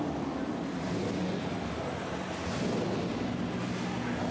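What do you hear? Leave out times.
Car engines idling inside a large hall, their note shifting slightly now and then.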